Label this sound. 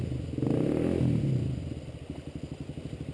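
motorcycle engine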